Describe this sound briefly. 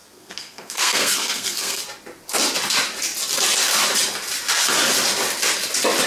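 Plastic wrap and foam packaging rustling and crinkling in irregular bursts as protective covers are pulled off a bicycle fork, with a few short knocks of handling.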